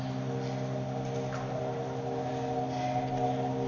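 A steady drone of several low tones held together as one chord, with a higher tone joining about half a second in.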